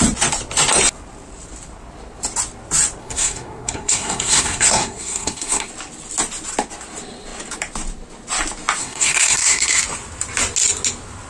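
Paper masking tape being unrolled, laid down and pressed onto a board, with soft rustling and small clicks. Near the end, an aerosol spray-paint can hisses in a short loud burst.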